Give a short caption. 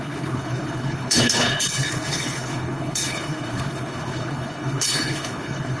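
Metal spatula scraping and clinking against a wok as a thick egg curry is stirred. There are about half a dozen sharp, ringing clinks over a steady low hum.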